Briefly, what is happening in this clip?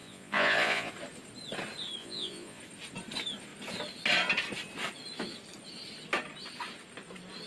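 Chickens peeping and calling over and over.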